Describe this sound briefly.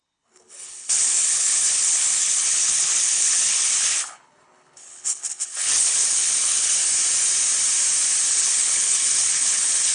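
Hawkins pressure cooker whistling: steam hisses out past the weight valve in two long blasts.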